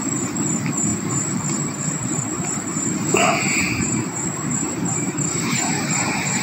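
Insects chirring steadily in the background, a fast high-pitched pulsing trill that does not let up. A brief short sound rises about three seconds in.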